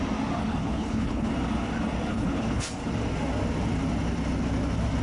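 Heavy six-wheeled military rocket-launcher truck driving slowly past, its diesel engine running steadily with the sound mostly low-pitched. A brief sharp hiss comes about halfway through.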